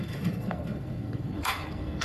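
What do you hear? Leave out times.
Hammer striking a Hino truck's steering gearbox.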